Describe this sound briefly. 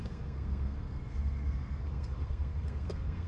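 Ballfield ambience: scattered distant voices of players calling out over a constant low rumble.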